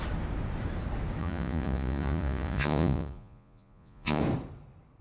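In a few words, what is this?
pistol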